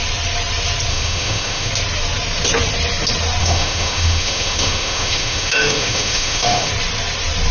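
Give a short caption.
Vegetable spring rolls deep-frying in hot refined oil in a kadhai on a high flame.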